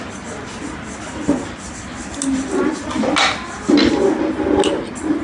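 Metal puzzle padlock being handled, its brass covers and parts rubbing and clicking. The clicks start about two seconds in, with the sharpest just before the middle.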